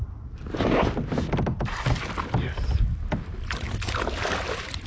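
A small hooked fish splashing at the surface beside a kayak as it is reeled in on a baitcasting rod and lifted out of the water. The commotion starts suddenly about half a second in and goes on as a run of splashes and knocks.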